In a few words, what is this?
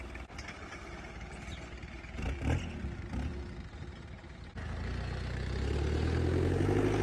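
diesel engine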